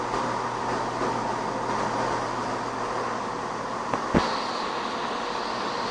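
ScotRail Class 170 Turbostar diesel multiple unit standing at a platform with its diesel engines idling, a steady hum and hiss. A sharp knock comes about four seconds in, followed by a steady high-pitched tone.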